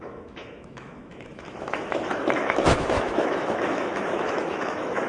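A congregation applauding: a few scattered claps at first, swelling to full applause about one and a half seconds in, with one louder thump near the middle.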